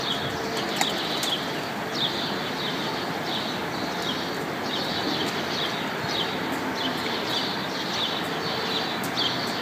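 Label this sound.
bird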